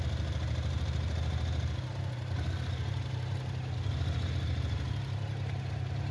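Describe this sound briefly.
Motorcycle engines idling steadily in stop-start traffic, a low, even engine note with no revving.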